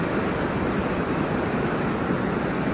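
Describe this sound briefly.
Muddy floodwater rushing steadily over a road, a continuous even rush of water with no break.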